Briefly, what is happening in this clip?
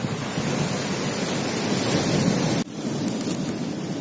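Sea surf washing on a pebble shore with wind on the microphone.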